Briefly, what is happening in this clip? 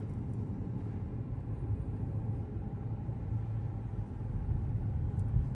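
Road noise inside a moving car's cabin: a steady low rumble of tyres and engine that swells briefly a few times.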